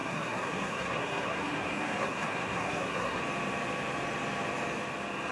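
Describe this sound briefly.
Colchester Master 2500 centre lathe running with a steady geared whine while cutting a 9 tpi Whitworth thread on a steel bolt.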